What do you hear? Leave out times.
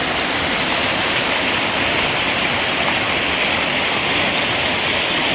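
River whitewater rapids rushing, a steady, unbroken noise of churning water.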